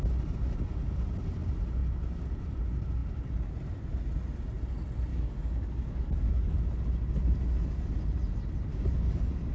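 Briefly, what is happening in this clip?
Steady low rumble of a car driving on a paved road, heard from inside the car: tyre and road noise with the engine underneath.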